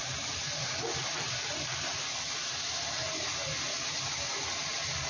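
Chopped onion, peppers and chicken sizzling steadily in a frying pan, with a couple of light scrapes of a metal slotted spatula about half a second in.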